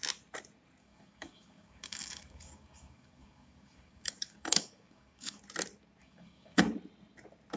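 Several sharp clicks and taps from an ATX power connector and its bundle of cables being handled and pressed into the motherboard's power socket. A single click near the end is the loudest.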